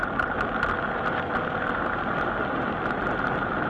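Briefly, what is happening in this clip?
Motor vehicle's engine running steadily while travelling, heard from an onboard camera.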